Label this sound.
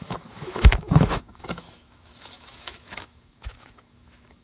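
bell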